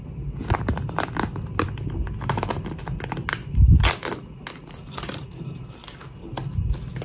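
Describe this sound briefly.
Plastic condiment sachet crinkling and crackling in the hands as it is torn open and squeezed out.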